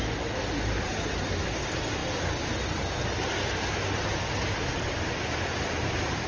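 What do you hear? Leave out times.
Steady noise of a wet street with a white van driving by, its engine and tyres running over rain-soaked cobblestones. A low rumble runs under it throughout.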